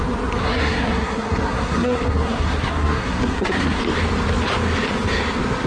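Honey bees buzzing around an opened hive, a steady hum. There is a short, louder scrape or bump at the very start, and a few light clicks later on.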